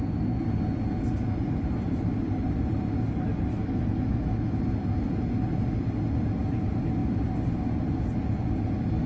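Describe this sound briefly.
Steady cabin noise of a Boeing 767-300 jet airliner in descent: a low engine and airflow rumble with a thin, steady whine above it.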